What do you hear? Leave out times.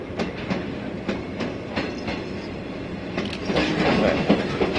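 JR West 115-series yellow electric train, two three-car sets coupled, running past with its wheels clacking in quick rows over rail joints and pointwork.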